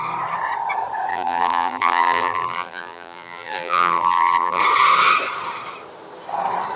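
Ford AU Falcon's tyres squealing as it drifts, heard from inside the cabin: two long squeals of about two seconds each, with a third starting near the end.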